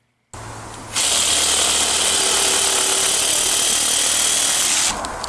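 A handheld power drill starts up a little under half a second in, comes to full speed and runs steadily for about four seconds, then stops, leaving a few light clicks and knocks.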